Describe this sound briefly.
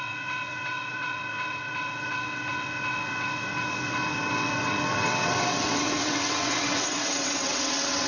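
Union Pacific freight train passing at speed.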